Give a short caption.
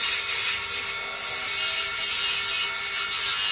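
Small benchtop wood lathe running with a steady motor whine while a flat turning tool cuts a spinning wooden handle blank, a scraping, hissing cut that swells and eases as the tool works.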